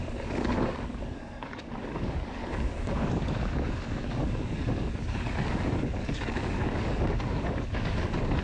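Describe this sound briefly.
Wind buffeting the microphone as a mountain bike rolls fast over rough rock, with many sharp knocks and rattles from the tyres and bike.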